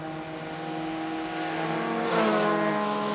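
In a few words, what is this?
motorcycle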